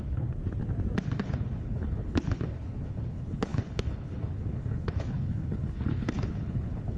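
Aerial firework shells bursting over open water, with sharp cracking reports about every second over a continuous low rumble of booms.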